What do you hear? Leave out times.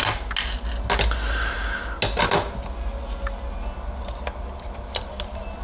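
Irregular small plastic and metal clicks and taps as a laptop's Wi-Fi card and its antenna leads are unclipped and handled, over a low steady hum. A few sharper knocks stand out.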